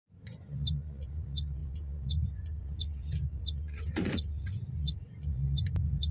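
Taxi's engine idling, heard from inside the cabin, with the indicator relay ticking steadily about three times a second. A short, louder burst of noise comes just after three and a half seconds in.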